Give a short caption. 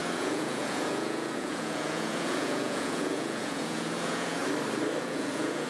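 Toyota LandCruiser 79 series' V8 turbo-diesel running at low revs, its pitch wavering slightly as the truck crawls over ruts.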